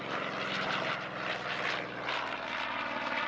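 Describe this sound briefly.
Piston-engined propeller aircraft flying past, the engine drone swelling and the pitch shifting as each one passes.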